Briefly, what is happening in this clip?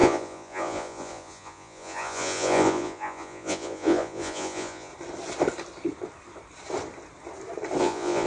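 A fabric duffel bag being handled.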